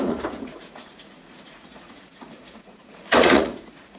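Flannel cloth rubbing over a phone's microphone: a loud rustle at the start that fades over about a second, then a second short rustle a little after three seconds in.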